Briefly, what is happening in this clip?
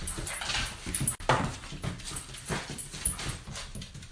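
Cairn terrier puppy making play noises while it burrows under a plush pet bed and shoves it across a tile floor, mixed with irregular scuffing and bumping of the bed on the tiles.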